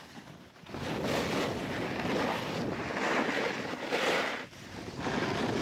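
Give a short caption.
Edges scraping and hissing over hard-packed snow as the camera-holder slides down a groomed slope, mixed with wind on the microphone, swelling and fading in long surges.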